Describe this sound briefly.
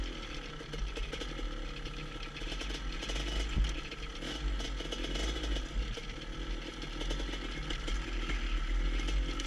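GasGas EC 250 two-stroke enduro motorcycle engine on the move, its revs rising and falling as it rides over rough stony ground. The bike's chassis rattles and clatters, with a couple of sharp knocks from bumps, and wind rumbles on the microphone.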